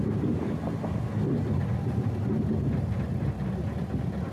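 Open-sided garden tour tram's engine running steadily as it drives along, heard from on board.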